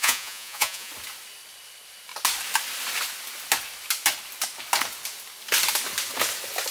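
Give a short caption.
Machete chopping at bamboo culms.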